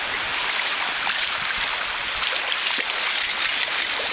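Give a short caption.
Water sloshing and churning as a long-handled perforated metal sand scoop digs into the bottom of shallow water and is worked to sift the sand, with a few faint scrapes and clicks.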